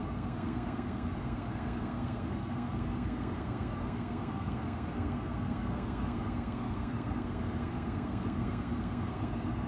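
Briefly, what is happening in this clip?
Steady drone of a commercial kitchen exhaust hood fan: a constant low hum with a fainter, higher tone above it.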